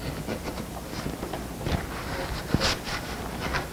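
Wooden boards being handled and fitted together on a workbench covered with kraft paper: light taps, scrapes and paper rustles, with a few sharper wooden knocks about two and three seconds in.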